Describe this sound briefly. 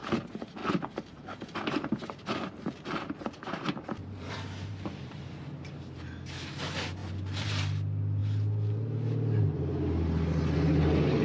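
Irregular metallic clicks and clinks of a socket wrench and hand tools working the fasteners of a plastic underbody panel.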